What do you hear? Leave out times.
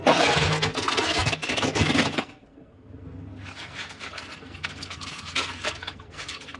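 A car tyre rolling over and crushing objects, heard as four separate noisy bursts of crushing and crackling.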